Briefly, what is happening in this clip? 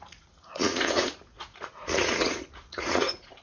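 Close-miked eating sounds of rice cake and dumpling soup.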